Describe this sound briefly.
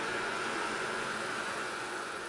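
Roborock S7 robot vacuum running, a steady hiss of its suction fan with no change in pitch.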